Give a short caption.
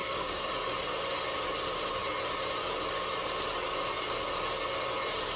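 Personal bullet-style blender motor running at full speed, blending frozen fruit, greens and water into a thick smoothie: a steady, unchanging whirring whine.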